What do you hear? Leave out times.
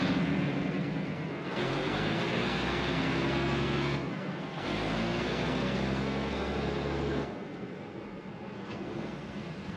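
Diesel railcar passing slowly at close range.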